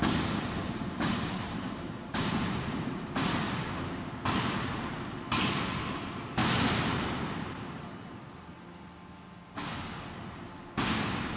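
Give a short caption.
15-ton bridge-type free forging hammer striking a red-hot forging.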